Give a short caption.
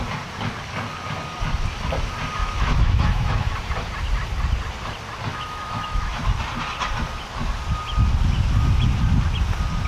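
Outdoor background noise with irregular gusts of wind rumbling on the microphone.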